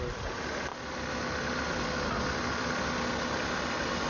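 Steady mechanical running hum with constant whining tones, from the powered setup that drives a tyre over upright nails in a puncture-resistance demonstration; a single click about a second in.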